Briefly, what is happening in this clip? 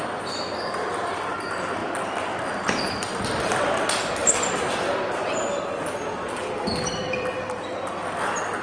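Table tennis ball clicking off bats and the table in rallies, one short sharp tick after another, over steady background voices in a sports hall.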